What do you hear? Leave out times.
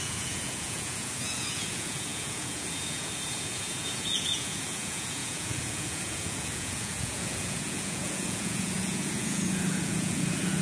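Outdoor ambience.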